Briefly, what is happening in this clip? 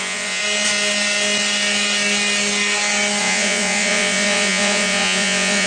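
Electric palm sander running steadily as it sands down a cured epoxy-fibreglass repair inside a canoe, a motor whine over the rasp of the sandpaper.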